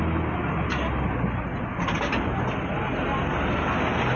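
Steady din of street traffic and a boarding crowd at a tram door, with two sharp clicks about one and two seconds in.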